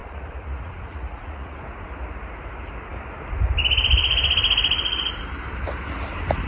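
Wind rumbling on the microphone over faint outdoor background noise. About three and a half seconds in, a high, rapidly pulsing trill sounds for under two seconds.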